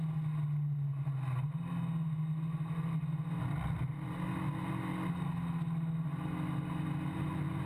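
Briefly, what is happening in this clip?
Formula Basic single-seater race car's engine heard onboard at racing speed. Its pitch climbs and drops several times as the car changes gear and lifts for corners, over a steady rush of wind and road noise.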